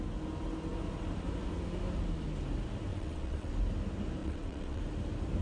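Car engine and tyre-on-road noise heard from inside the cabin while driving: a steady low drone, with the engine note dropping slightly about two seconds in.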